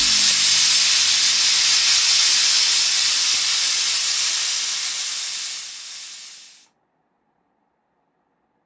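Steam hissing out of a pressure cooker's weight valve in a steady, even hiss that thins over its last second or so and cuts off about six and a half seconds in.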